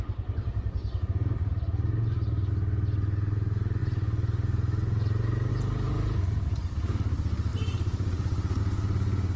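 Motorcycle engine running steadily while being ridden.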